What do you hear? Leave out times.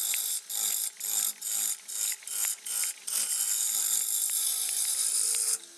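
Wood lathe spinning a log of wet cypress while a turning tool cuts it.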